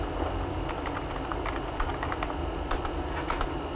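Typing on a computer keyboard: a run of light key taps, with a few sharper strikes in the second half.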